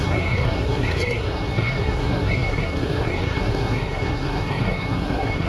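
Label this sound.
reversing alarm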